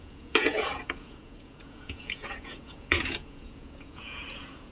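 Metal ladle stirring milk in a saucepan, scraping and knocking against the pot, with the loudest scrapes about half a second in and about three seconds in. The stirring mixes yogurt starter into the lukewarm milk to set it as sweet yogurt.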